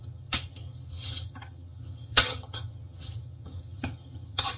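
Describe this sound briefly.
Metal kitchen tongs clicking and tapping against an aluminium steamer basket and glass bowls as steamed pumpkin pieces are lifted out. Scattered sharp clicks.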